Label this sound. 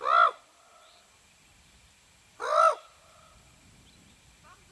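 crane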